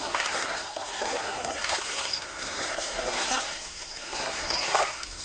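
River water lapping and trickling against the hull of an anchored boat, with faint small clicks and knocks.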